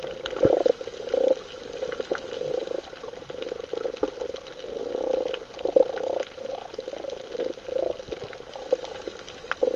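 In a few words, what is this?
water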